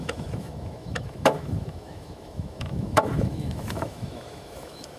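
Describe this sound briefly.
Hammer blows driving nails into wooden fence rails: irregular sharp strikes, four loud ones among lighter taps.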